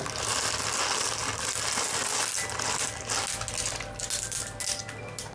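A clear plastic bag crinkling as marbles are handled in it, with small clicks of marbles against each other and the plastic peg-solitaire board, one sharper click near the end.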